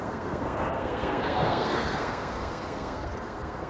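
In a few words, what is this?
surf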